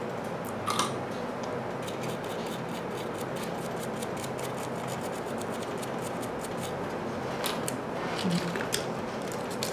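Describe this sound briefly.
Small hand tools ticking and scraping lightly on a tablet's circuit board.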